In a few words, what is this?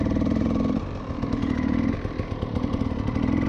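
dirt bike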